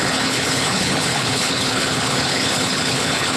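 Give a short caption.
Steady mechanical hum and hiss of room air-handling, with a constant low drone.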